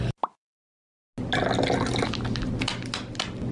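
After about a second of silence, a torn powder stick-pack is tapped and shaken out over a glass of water, giving a scatter of light clicks and crinkles as the powder falls in, over a low steady hum.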